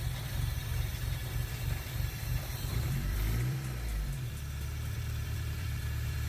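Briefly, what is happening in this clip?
Toyota 4A-GE four-cylinder engine.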